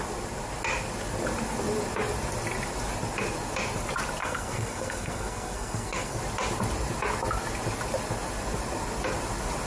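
Wooden spoon stirring meat in a tomato broth in a stainless steel pot, with irregular light clicks and knocks of the spoon against the pot.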